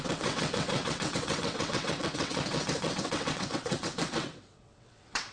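Hand clapping in a quick, even run of about ten claps a second, stopping near the end.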